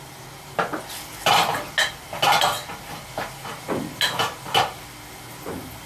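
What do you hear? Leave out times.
Metal spoon stirring and scraping in a small metal pot.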